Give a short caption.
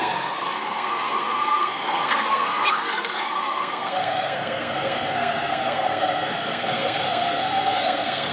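W&B vertical lathe turning a grey cast iron V-belt pulley: a steady machine noise from the cut, with a shrill whine that changes pitch several times.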